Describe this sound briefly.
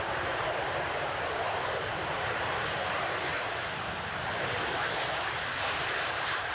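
The twin J79 turbojets of an F-4EJ Kai Phantom II at takeoff power. The jet noise is loud and crackling during the takeoff run and lift-off.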